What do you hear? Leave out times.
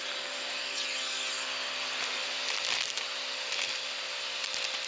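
Vacuum cleaner running steadily as its crevice tool sucks up a pile of dust, twigs and small plastic bits from a rug, with frequent sharp crackles and clicks as the debris is pulled in.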